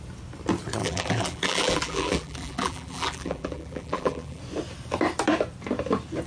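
Cardboard box being opened by hand: paperboard flaps pulled apart and folded back, with irregular scraping and rustling, loudest about one and a half seconds in, and a few short sharp knocks and taps later as hands reach inside.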